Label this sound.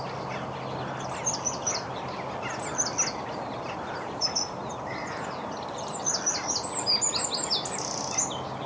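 songbird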